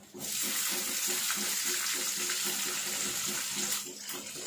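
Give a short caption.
Onions and spices sizzling in hot oil in a steel karahi, the masala being fried as the first stage of a beef curry, with a wooden spatula stirring.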